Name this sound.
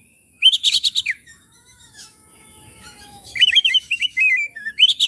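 magpie-robin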